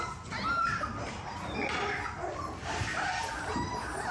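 American bully puppies whining and yipping in short, high cries at feeding time, with a single sharp knock about two seconds in.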